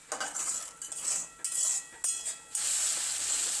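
Metal spatula scraping and clinking against an aluminium kadai as thick frying masala is stirred, a few sharp knocks in the first three seconds. Then, just before three seconds in, a steady frying sizzle.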